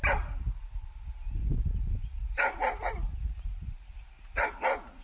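A dog barking in short groups: a single bark, then three quick barks, then two more.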